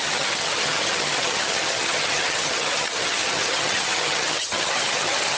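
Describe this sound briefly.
Steady rushing of a nearby stream or waterfall, with a few short light clinks of a spoon against metal camp pots.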